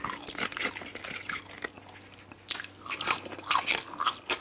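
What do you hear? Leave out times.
Close-miked biting and chewing of crispy breaded fried chicken dipped in creamy sauce: dense, irregular crunching and crackling with wet mouth sounds.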